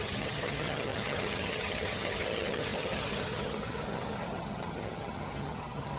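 Electric lassi churning machine running steadily, its motor and spinning shaft churning lassi in a steel pot as milk is poured in.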